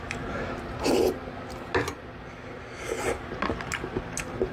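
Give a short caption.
Eating noises.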